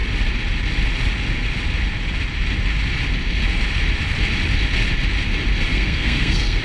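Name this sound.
wind noise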